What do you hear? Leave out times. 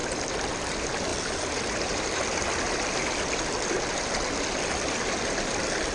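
River water running steadily over stones and shallows.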